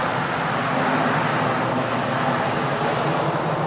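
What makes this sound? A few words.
garbage truck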